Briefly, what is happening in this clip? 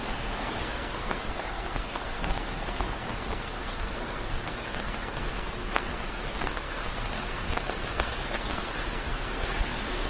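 Rain falling on a wet city street.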